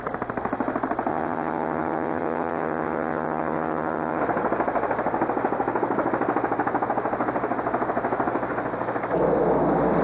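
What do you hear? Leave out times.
A steady motor drone with a fast, even pulse.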